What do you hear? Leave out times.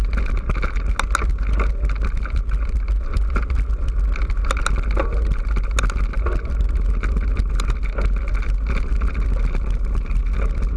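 Mountain bike rolling over a loose stony gravel track, heard through an action camera's microphone as a steady heavy rumble of wind and riding vibration with the crunch and rattle of tyres on stones.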